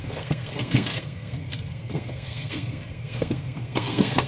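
Comics and packing material being handled and shifted inside a cardboard shipping box: rustling, with a few light knocks about a second in and again near the end, over a steady low hum.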